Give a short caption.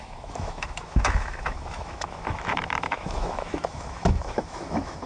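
Sounds from the deck of a bass boat: knocks and handling noises on the deck.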